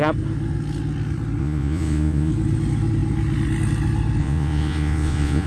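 Engine of a P. Charoen Phatthana 270 hp rice combine harvester running at a steady working speed while harvesting, heard as an even low drone.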